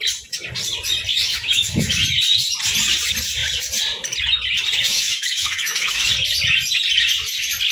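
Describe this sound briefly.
A flock of budgerigars chattering and chirping, many voices at once without a pause.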